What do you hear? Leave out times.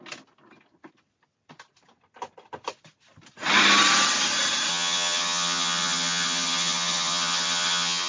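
Light clicks and knocks of the saw being set on its guide rail.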